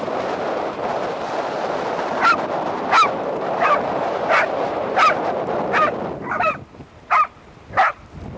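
A dog barking repeatedly, about one and a half barks a second, starting about two seconds in. Under it, a steady rush of wind and water splashing drops away about six seconds in, leaving the barks on their own.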